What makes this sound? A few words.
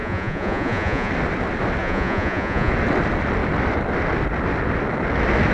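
wind noise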